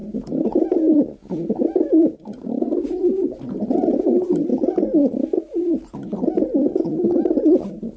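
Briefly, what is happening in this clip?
Domestic pigeons cooing, one coo running into the next almost without pause.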